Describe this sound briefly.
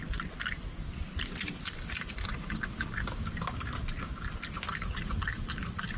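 Raccoon chewing and crunching shelled peanuts off a wooden table, a steady run of small crisp crunches, with a few louder knocks against the wood.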